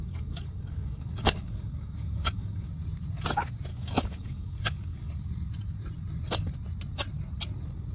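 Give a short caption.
Sharp metal clicks and clinks at irregular intervals, about a dozen in all, as a long-handled steel turf tool is worked into the soil. They sit over a steady low rumble like distant road traffic.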